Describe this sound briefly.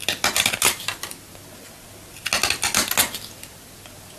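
Blade of an old Soviet folding pocket knife whittling a thin wooden stick.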